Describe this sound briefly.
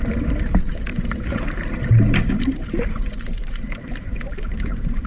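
Water gurgling and sloshing around a camera held at and under the sea surface while snorkeling. The wash is irregular and muffled, with a few louder sloshes.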